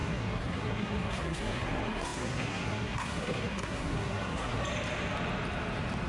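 Badminton rally: a few sharp racket strikes on the shuttlecock over the steady loud din of a sports hall.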